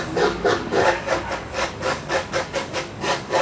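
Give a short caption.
Hand-sanding the edge of a wooden toy panel.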